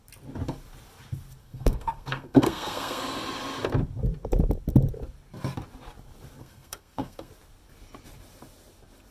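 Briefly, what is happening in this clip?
Cotton fabric panel being handled, slid across a table and positioned under a sewing machine's presser foot.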